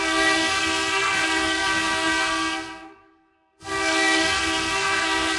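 Bakersfield Condors hockey goal horn sounding two long blasts, several steady tones at once. The first blast fades out about two and a half seconds in, and the second starts just under a second later.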